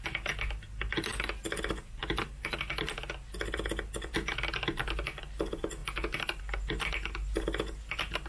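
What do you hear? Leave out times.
Continuous fast typing on a GK61xs 60% mechanical keyboard in a wooden case, fitted with Gateron Milky Yellow linear switches and Ducky SA-profile ABS keycaps: a dense stream of keystroke clacks with a few brief pauses.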